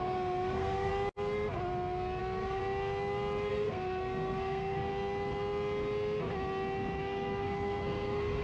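F1000 single-seater's 1000 cc motorcycle-derived racing engine at full throttle, heard onboard, pulling hard out of a corner down a straight. Its pitch climbs steadily and breaks with a short dip four times, about every two seconds, at each upshift. The sound drops out for a split second about a second in.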